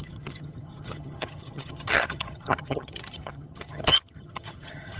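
Cordless impact wrench taking bolts off a compact track loader's track frame: short bursts of hammering, the loudest a little past two seconds and just after four seconds, among scattered clicks and clinks of metal.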